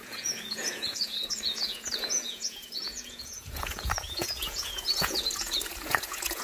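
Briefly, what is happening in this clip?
Small birds chirping and singing in many short quick calls throughout.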